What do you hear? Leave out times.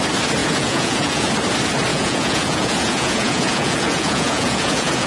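A waterfall and the cascades below it: water falling and rushing over rocks in a steady, even rush with no breaks.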